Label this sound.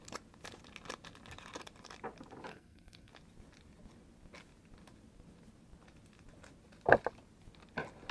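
foil wrapper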